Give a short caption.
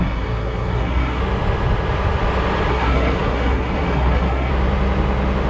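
The CAT C18 turbo diesel engine of a Caterpillar 988H wheel loader running steadily as the boom and bucket are worked down.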